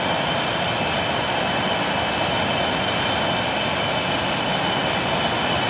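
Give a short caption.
Homemade gas-turbine jet engine running with its afterburner lit, a loud rushing roar.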